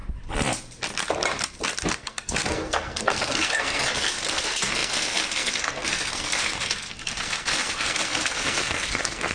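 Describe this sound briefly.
Plastic LEGO DUPLO bricks clattering and clicking as they are handled, with a plastic bag of pieces rustling.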